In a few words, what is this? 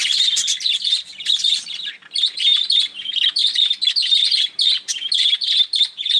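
budgie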